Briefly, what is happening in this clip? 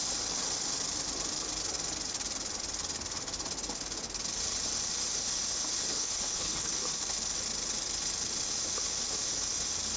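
Western diamondback rattlesnake rattling its tail.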